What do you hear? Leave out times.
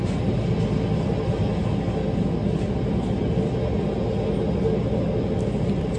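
A steady low rumble.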